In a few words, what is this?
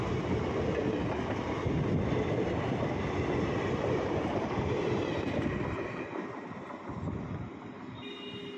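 train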